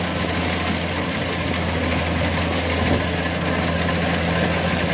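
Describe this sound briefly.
Compact rice combine harvester running steadily as it drives through the paddy cutting rice: a constant engine hum under a dense mechanical din.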